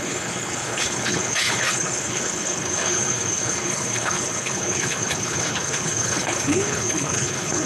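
Kitchen knife peeling a raw potato by hand: faint scrapes and small clicks of the blade through the skin, the sharpest about one and a half seconds in. A steady high insect drone runs underneath.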